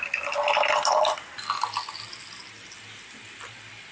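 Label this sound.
pouring liquid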